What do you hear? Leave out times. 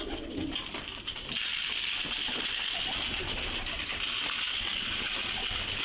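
Racing pigeons cooing.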